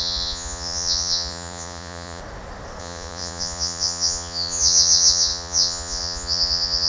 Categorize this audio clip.
Soundscapes > Nature